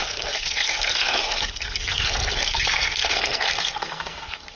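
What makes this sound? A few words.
water splashing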